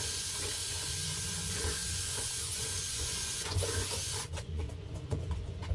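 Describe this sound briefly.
A handheld power drill with a paddle mixer stirring Thistle hardwall plaster in a metal bucket.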